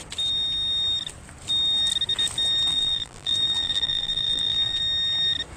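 Handheld Garrett pinpointer probe sounding a steady high-pitched tone in four stretches, the last and longest about two seconds, as its tip is worked through the loose dirt of a dug hole. The tone signals metal right at the probe's tip.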